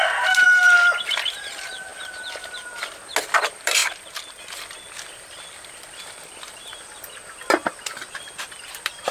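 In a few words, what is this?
rooster, water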